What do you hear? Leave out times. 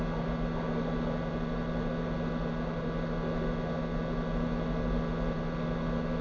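Hot air rework station blowing steadily with a constant hum and airy hiss, heating the solder to refit a small resistor on a laptop motherboard.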